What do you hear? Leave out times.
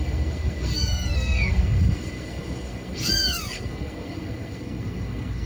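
Kitten mewing.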